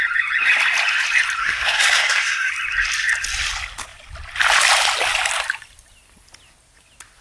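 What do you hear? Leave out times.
A hooked largemouth bass thrashing and splashing at the water's surface. There is a long run of splashing.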